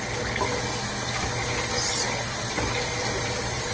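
Bathroom sink tap running in a steady stream, briefly louder with a splash about halfway through as hands wash the face.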